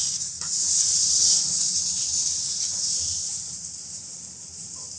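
Butter sizzling on a hot tawa under stuffed roti triangles being toasted: a steady hiss, loudest in the first couple of seconds and fading toward the end.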